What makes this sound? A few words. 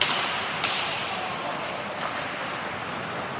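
hockey play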